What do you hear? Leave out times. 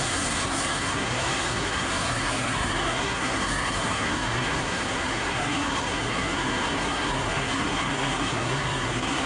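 Electric motor of a belt-driven lapidary grinding machine running steadily with a low hum, while an opal held against its wet spinning wheel gives a high grinding hiss that comes and goes as the stone is pressed on and eased off.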